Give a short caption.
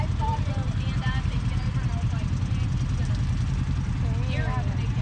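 Off-road vehicle engine idling steadily, a continuous low rumble, with several people talking over it.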